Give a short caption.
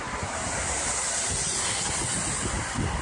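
Steady roar of multi-lane expressway traffic passing below, tyre hiss and engines blended together, with wind buffeting the microphone.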